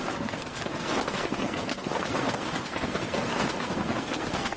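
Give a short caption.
Strong gusting wind buffeting a tent, the fabric rattling, heard from inside the tent.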